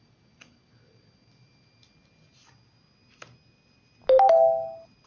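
A short chime: three quick struck notes about three and a half seconds in, ringing for about half a second. Before it there is near silence with a couple of faint ticks.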